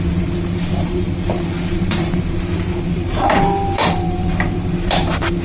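Perforated steel spatula knocking and scraping against a steel kadhai while stirring a thick vegetable mash: a handful of irregular clinks, the loudest two about three and a half and four seconds in, ringing briefly. A steady low hum runs underneath.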